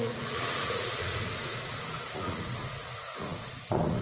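Steady hiss of a gas burner on high flame with food frying in the pan, and a sharp clank near the end as the metal spatula strikes the pan.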